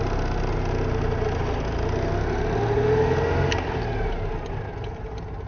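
1981 Citroën 2CV's small air-cooled flat-twin engine heard from inside the cabin, pulling the car away, its note rising for about four seconds. There is a click about three and a half seconds in, and then the engine note falls and quietens.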